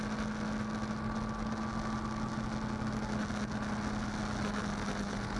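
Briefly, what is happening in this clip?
Datsun 510 race car's inline-four engine, heard from inside the cabin, running hard at a steady pitch.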